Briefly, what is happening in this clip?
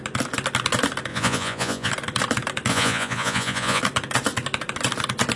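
Fast touch-typing at over 100 words a minute on a Satan GH60 60% mechanical keyboard with light 35 g Gateron Clear linear switches and ABS doubleshot keycaps.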